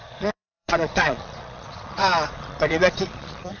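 Short spoken phrases that the recogniser did not write down, over a steady background hiss. The sound cuts out completely for a moment about half a second in.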